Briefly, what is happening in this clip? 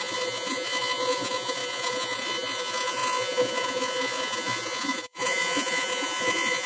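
CNC wood router running: the spindle gives a steady high whine over the rushing noise of the bit carving a wooden panel.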